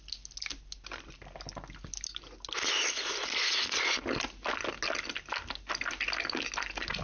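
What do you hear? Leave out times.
Close-miked chewing of rose jjimdak, braised chicken in a creamy sauce.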